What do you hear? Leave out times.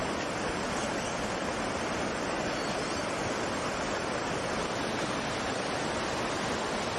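Floodwater of the 2011 Tōhoku tsunami rushing steadily, thick with wreckage of buildings.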